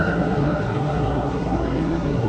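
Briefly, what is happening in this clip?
Metro train running on an elevated line, heard from inside the car: a steady rumble of wheels and running gear.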